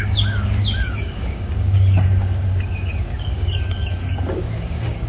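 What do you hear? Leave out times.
Songbird chirping outdoors.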